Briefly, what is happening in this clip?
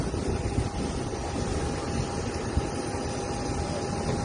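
Wind buffeting a phone microphone on an airport apron, making a constant fluctuating rumble, with indistinct voices of people talking.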